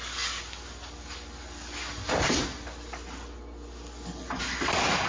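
Kitchen cabinet doors being opened and shut: a rattly knock about two and a half seconds in and a sharper, louder bang about five seconds in.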